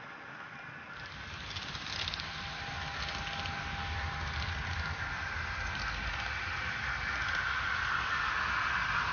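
Model freight train running on its track, heard from a camera riding on the train: a steady rolling rumble and rattle of wheels on the rails that grows louder, with a few light clicks early on.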